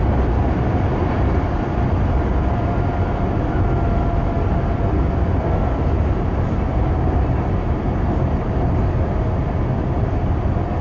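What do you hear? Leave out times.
Kintetsu 6020-series electric train running, heard from on board: a steady low rumble of wheels and running gear on the rail, with faint tones that drift slightly down in pitch.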